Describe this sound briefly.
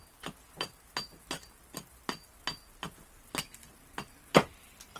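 Gränsfors Bruk Large Swedish Carving Axe hewing a split cherry spoon blank on a chopping block.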